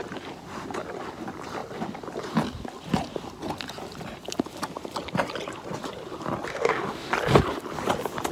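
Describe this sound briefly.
Farm animals crunching and chewing carrot pieces taken from an outstretched hand: a run of crisp, irregular crunches.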